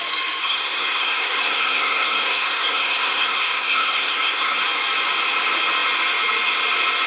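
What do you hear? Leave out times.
Bandsaw running steadily and cutting padauk hardwood into knife-handle scales: a constant machine noise with a faint high tone.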